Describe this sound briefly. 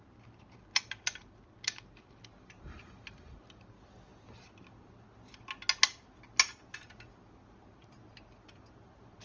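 Plastic and die-cast metal parts of a 1:24 scale Maisto Ferrari Enzo model clicking and tapping as they are handled and fitted together. The clicks are sharp and scattered, some single and some in quick clusters, with quiet in between.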